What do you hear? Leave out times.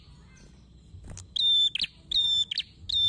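Caged prenjak calling busily: sharp, high notes repeated in quick bouts of a few notes each, with short pauses between bouts.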